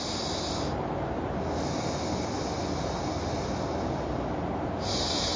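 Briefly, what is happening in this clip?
Slow, audible breathing through one nostril, the other pressed shut with the thumb, in nadi shuddhi single-nostril breathing practice.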